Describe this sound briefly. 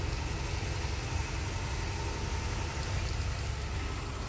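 Truck engine and road noise heard from inside the cab: a steady low rumble while the truck drives.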